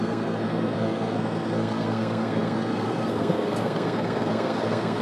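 Steady drone of a news helicopter's engine and rotor on its open microphone: an even rushing noise over a low, steady hum.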